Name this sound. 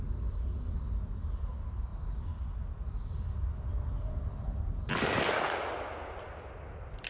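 revolver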